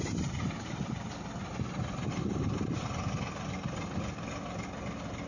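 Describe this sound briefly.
Sonalika tractor's diesel engine running steadily as it hauls a trailer loaded with rocky soil along a dirt track.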